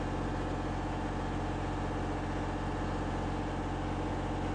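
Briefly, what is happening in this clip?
Miller 400D welder-generator's diesel engine running steadily under heavy electrical load.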